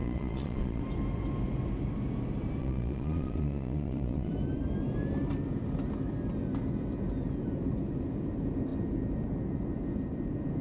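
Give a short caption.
Airliner's jet engines spooling up for the takeoff roll, heard from inside the cabin.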